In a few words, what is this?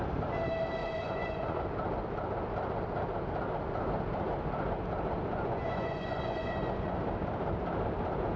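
train horn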